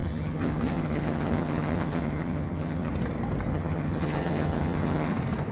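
Aerial fireworks shells bursting one after another, booms overlapping into a continuous rumble with sharp crackles scattered through it.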